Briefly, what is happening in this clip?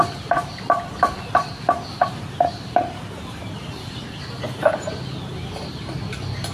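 Wooden pestle pounding garlic and turmeric in a wooden mortar.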